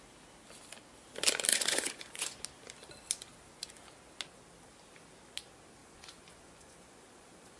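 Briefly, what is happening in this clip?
Kitchen handling sounds: a spatula tapping and scraping in a glass bowl of custard.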